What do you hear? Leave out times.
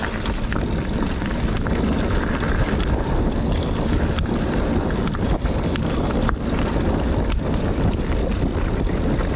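Wind rushing over the action camera's microphone during a mountain-bike descent, mixed with tyres rolling over dirt and the rattle of a Scott Ransom 910 full-suspension bike over rough ground.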